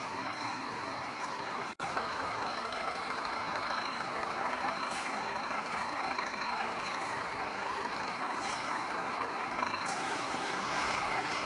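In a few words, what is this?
bus engine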